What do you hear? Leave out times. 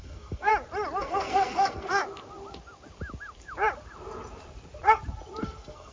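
Shepherd dog barking faintly at a stranger.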